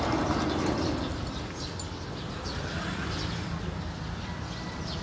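Outdoor ambience: small birds chirping over and over in short, quick notes that fall in pitch, over a steady low rumble.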